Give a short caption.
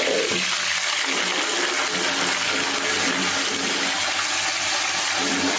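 Wet, yogurt-marinated beef pieces sizzling loudly in hot oil in a frying pan, a dense steady hiss.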